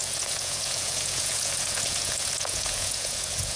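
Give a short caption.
Chopped onions and green chillies sizzling in hot oil in a metal pot.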